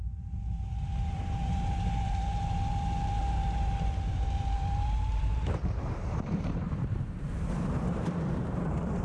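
A P-51 Mustang touching down in a crop field after a partial engine failure: low rumble and wind in the cockpit with a steady high tone for about six seconds, then a sudden impact at touchdown. Rough scraping and thrashing follow as the aircraft slides through the crop, with grass and debris ticking through the cockpit near the end.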